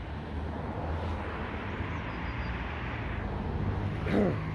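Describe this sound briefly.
Road traffic with a steady low rumble.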